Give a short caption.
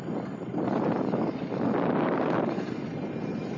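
Steady travel noise of a moving vehicle.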